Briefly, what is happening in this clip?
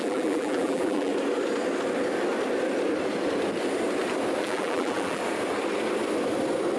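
Wheels of a ride-on miniature railway train rolling steadily over the track: a continuous, even rolling rattle that holds at the same level throughout.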